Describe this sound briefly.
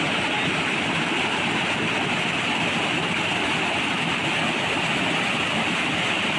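Fast muddy floodwater rushing and churning steadily around a half-submerged combine harvester.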